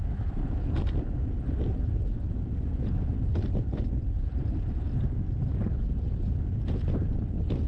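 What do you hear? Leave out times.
Steady rumble of a bicycle ride picked up by a bike-mounted GoPro: wind on the microphone and the rolling of the tyres, loudest at the low end. Brief knocks or rattles come now and then.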